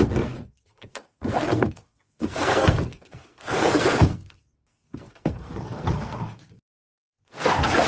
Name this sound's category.
Sound effects > Other